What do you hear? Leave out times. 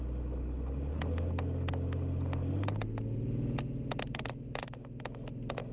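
A 1997 Dodge Ram's 5.9 Cummins diesel heard from inside the cab while driving.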